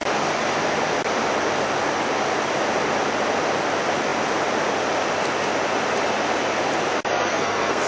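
Steady, even hiss of background noise, with a brief dropout about six and a half seconds in.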